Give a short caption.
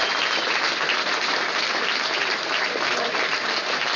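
Crowd of supporters applauding steadily, many hands clapping together.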